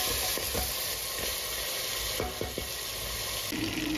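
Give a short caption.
Pig's trotters sizzling as they fry in an aluminium pot, stirred with a wooden spatula that scrapes and taps against the pot.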